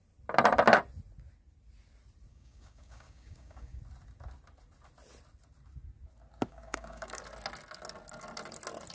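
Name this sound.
scrubbing brush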